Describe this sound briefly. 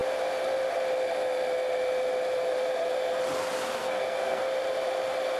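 Electric heat gun running steadily, a constant whine over the rush of blown air, with a couple of faint knocks. It is heating a metal clutch and bearing puller so that the expanded clutch will let its one-way bearing be pressed out.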